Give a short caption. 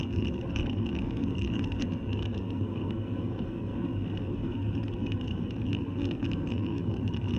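Steady rumble of wind and rolling noise picked up by a camera mounted on a moving bicycle, even and unbroken throughout.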